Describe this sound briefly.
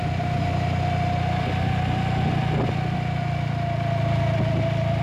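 A light box truck fitted with a 'srigala' (wolf) whistle exhaust, howling a single sustained tone over the engine's rumble.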